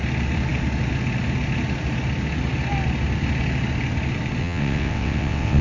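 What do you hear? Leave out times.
Fire engines idling at the scene.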